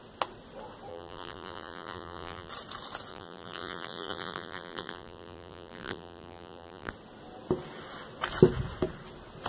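A sticker being peeled off sock mesh that is stretched over a photo frame, a crackly tearing sound as its adhesive lets go. Near the end come several light knocks and clicks as the wooden frame is handled.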